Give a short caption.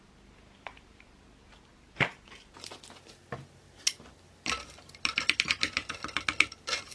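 Scattered light clinks and taps of cutlery and tableware on a plate.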